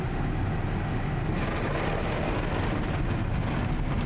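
Ryko Softgloss XS automatic car wash heard from inside a pickup's closed cab: water spray and a cloth wash brush working over the truck, a steady noise with a deep rumble.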